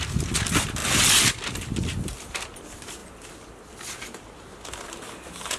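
Sheets of newspaper rustling and crinkling as they are handled, folded and pressed down, loudest about one to one and a half seconds in, then quieter, scattered crackles.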